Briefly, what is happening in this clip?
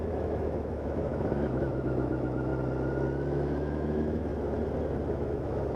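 Suzuki GSX750F motorcycle's inline-four engine running under way, heard from the rider's camera with wind and road noise.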